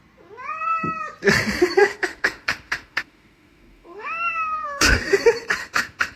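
Domestic cat meowing twice, about four seconds apart, each call short and rising in pitch before levelling off. Each meow is followed by a rapid run of sharp, noisy bursts lasting a second or two.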